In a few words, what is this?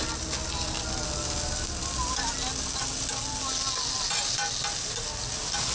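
frying food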